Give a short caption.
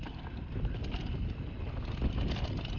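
Wind buffeting the microphone of a downhill mountain bike's on-board camera, with the tyres running over a dry dirt trail littered with dead leaves and steady knocks and rattles as the bike crosses bumps at speed.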